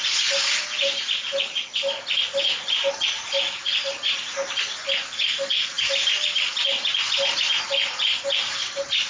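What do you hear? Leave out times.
Forest wildlife ambience. Rapid, steady pulsing chirps of insects run throughout.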